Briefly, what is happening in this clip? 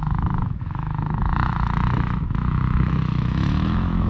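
Dirt bike engine running and revving on a trail, its pitch rising and falling with the throttle.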